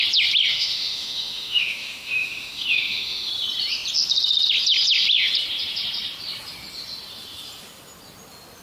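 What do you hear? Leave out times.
Songbird singing.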